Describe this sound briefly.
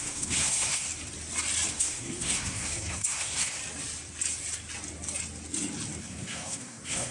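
Hand trowel scraping and tapping through wet concrete laid over a steel rebar mesh, a run of rasping scrapes and small metallic clinks over a steady low hum.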